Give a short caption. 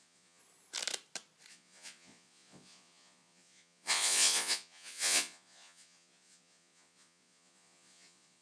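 A deck of paper playing cards being handled.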